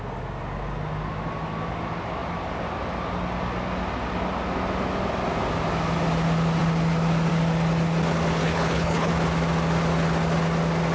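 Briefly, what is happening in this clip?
Electric fan blowing on a small spinning autogyro rotor.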